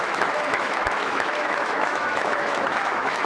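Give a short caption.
A small group of people applauding steadily, clapping hands in an even patter that lasts throughout.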